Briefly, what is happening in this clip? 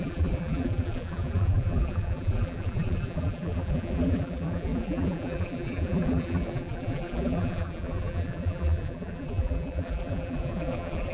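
CSX freight train's cars rolling past: a steady rumble of steel wheels on the rails, with short high wheel squeals a few times.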